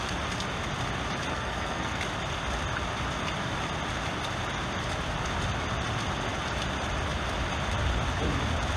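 Heavy rain pouring steadily, with water streaming and splashing down a rain chain from the roof gutter. A low rumble grows a little near the end.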